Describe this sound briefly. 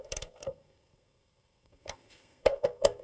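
Socket-wrench ratchet clicking in a dozen or so short bursts of rapid clicks with brief pauses between, as the 10 mm bolts holding a washer's motor stator are tightened down.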